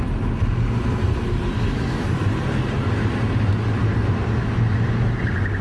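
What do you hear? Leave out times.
Engine and tyre noise heard from inside a van driving on a highway: a steady low drone under an even rushing noise.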